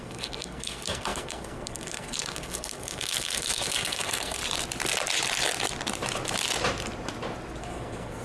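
Foil Pokémon booster pack wrapper being torn open and crinkled by hand: a fast run of crackling crinkles, loudest from about two and a half to six and a half seconds in, then dying down.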